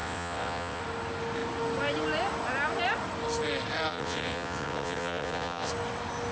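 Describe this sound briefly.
A man talking over constant road traffic noise.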